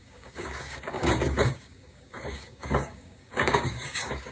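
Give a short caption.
A cat gnawing at a rubber slide slipper.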